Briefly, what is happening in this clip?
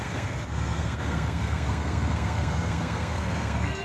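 Tractor and truck engines running in a road blockade, a steady rumble throughout.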